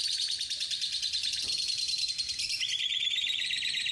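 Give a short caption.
Fischer's lovebird singing a long, very rapid chattering trill (the 'ngekek'), fast ticking notes running on almost without a break.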